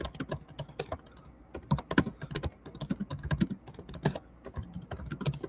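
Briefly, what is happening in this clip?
Typing on a computer keyboard: a quick, irregular run of key clicks with a few brief pauses.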